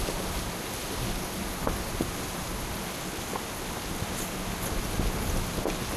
180219 Flag flapping in wind, noisy BAHAMAS
Flag on pole flapping in the wind. Bahamas. Rode NT2
flag, flapping, wind